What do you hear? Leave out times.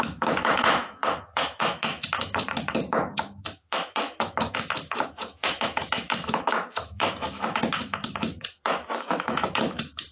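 Stone pestle pounding garlic in a stone mortar.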